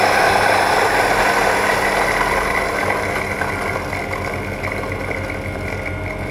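MKS-GRD40A electric coffee grinder's 200-watt motor running steadily while it grinds roasted coffee beans at its finest setting, a steady hum with a grinding rasp that slowly gets quieter.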